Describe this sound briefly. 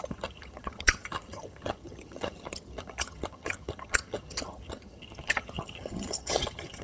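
Close-miked biting and chewing of whole shell-on shrimp: irregular sharp crunches and crackles as the shells break between the teeth.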